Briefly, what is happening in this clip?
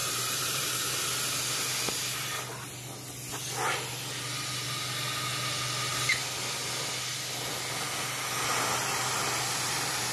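Plasma cutter cutting through sheet steel: a loud, steady hiss of the arc and air jet.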